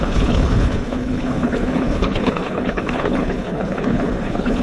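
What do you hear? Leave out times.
Riding noise from an e-bike on a dirt singletrack.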